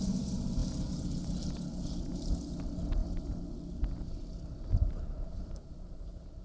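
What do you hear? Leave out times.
Aero engines of two biplanes droning as they fly away.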